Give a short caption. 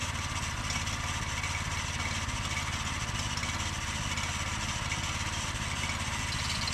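Small gasoline engine of a Woodland Mills HM122 bandsaw mill running steadily.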